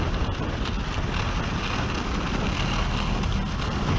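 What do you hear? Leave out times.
Wind rushing over the microphone of a skier gliding down a groomed run, with the steady hiss of Völkl skis sliding on packed snow.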